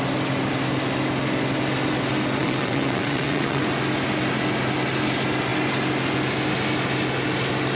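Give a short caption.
Case IH 1680 combine running steadily while harvesting soybeans.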